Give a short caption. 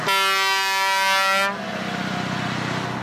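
A convoy of lorries drives past with engines and tyres running.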